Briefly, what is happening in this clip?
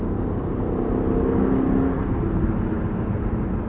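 Lexus LC500's 5.0-litre V8 accelerating hard.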